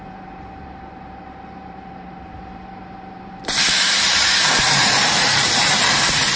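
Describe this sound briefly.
Pro-Plas 1530 CNC plasma cutter cutting sheet steel. A steady machine hum with a thin steady tone.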